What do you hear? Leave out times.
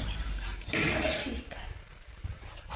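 Rough scraping and rubbing of white eggplant pieces and a kitchen knife on a wooden cutting board, in three strokes.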